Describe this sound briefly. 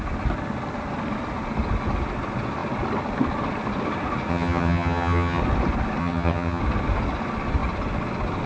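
Steady, fluctuating low rumble with a wash of water noise on a camcorder microphone out on open water.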